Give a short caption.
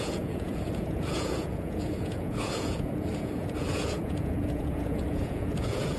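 A runner's rhythmic stride sounds picked up by a camera strapped to his head.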